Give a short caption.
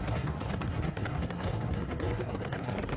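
Wind buffeting the microphone: a loud, steady low rumble with constant crackle.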